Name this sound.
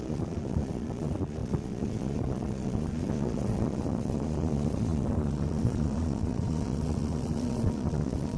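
outboard motor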